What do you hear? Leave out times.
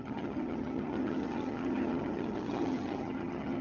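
JZC350 drum concrete mixer running, its drum turning with a steady mechanical rumble and clatter.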